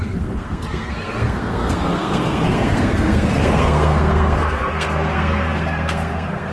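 A motor vehicle on the street going by: engine and tyre noise swell to their loudest about halfway through, then ease off to a steady low engine hum.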